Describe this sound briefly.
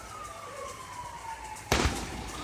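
Aerial firework shells bursting.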